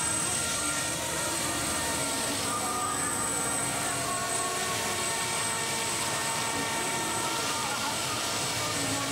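Electric 450-size RC helicopter with an MD500 scale body flying low and close: a steady motor whine and rotor hum made of several held tones, with one very high thin tone, unbroken throughout.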